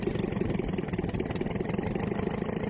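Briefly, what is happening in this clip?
Kubota four-cylinder diesel engine, just rebuilt with new piston rings, running on the bench.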